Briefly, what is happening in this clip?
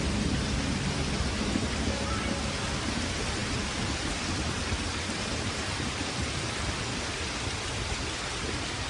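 Steady rain sound, a dense, even hiss that slowly grows fainter.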